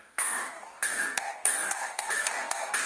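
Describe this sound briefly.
Small nails being driven into a thin wooden box lid by striking them with a pair of pliers used as a hammer.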